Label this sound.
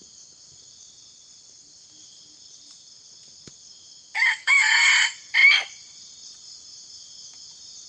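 rooster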